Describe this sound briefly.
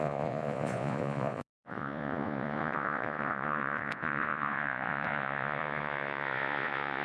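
Formation aerobatic jets flying overhead: a continuous loud jet roar with a slowly sweeping, phasing tone as the aircraft pass.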